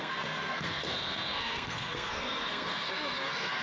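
Volleyballs being struck and bouncing on the court floor: a few sharp thuds, echoing in a large hall, over a steady background of voices and crowd chatter.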